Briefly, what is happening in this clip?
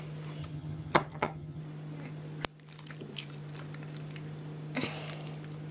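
Hands kneading and squeezing sticky glue-based glitter slime over a plastic bowl, making irregular wet squelches and clicks, with now and then a knock against the bowl. A steady low hum lies under it all.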